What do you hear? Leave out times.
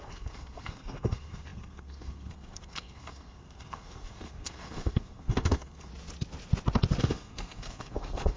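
Clusters of quick knocks and scuffs, half a dozen times, from a roofer handling and pressing down a roll of SBS roofing membrane on the roof deck.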